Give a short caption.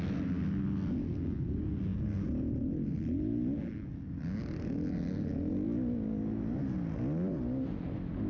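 Motocross bike engine heard from the rider's helmet, its pitch rising and falling again and again as the throttle is opened and closed and the gears are shifted.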